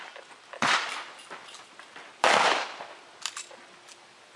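Two gunshots at a shooting range, about one and a half seconds apart, each trailing off in echo. A few faint sharp ticks follow near the end.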